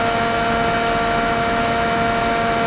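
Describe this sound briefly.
Electric motor and propeller of a Typhoon 430 mini flying wing whining steadily in flight, with a rush of wind over the onboard camera.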